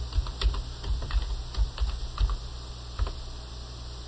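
Typing on a computer keyboard: a string of faint, irregular keystrokes.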